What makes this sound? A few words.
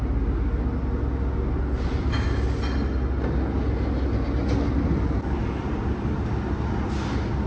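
factory machinery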